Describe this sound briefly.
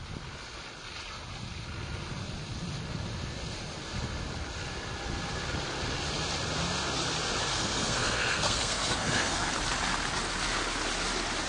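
Land Rover Defender 4x4 engine running as it drives through water-filled, muddy ruts, with tyres splashing and sloshing through the puddles.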